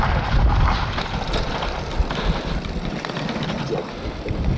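Mountain bike rolling down a dirt trail and slowing down: wind and tyre rumble fade within the first second, leaving quieter rolling over twigs and dirt with a few sharp clicks and rattles from the bike.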